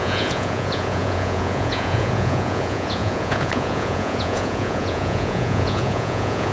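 Large knife cutting into a big catfish behind the head, with one sharp click about three and a half seconds in, over a steady outdoor hiss with scattered faint short chirps.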